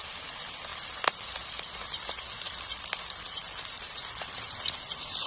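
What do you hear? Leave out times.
Gram-flour-battered prawn fritters sizzling as they deep-fry in hot oil in a kadhai, a dense hiss with scattered small pops.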